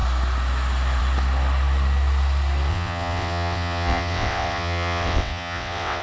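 DHC-6 Twin Otter's twin turboprop engines running at high power on the takeoff roll: a loud, steady propeller drone over a heavy low rumble. From about two and a half seconds in, a set of steady humming tones stands out of the noise.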